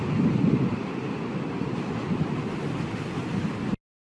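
A steady rushing noise with no tone or voice in it, a little louder in the first second, that starts suddenly and cuts off abruptly.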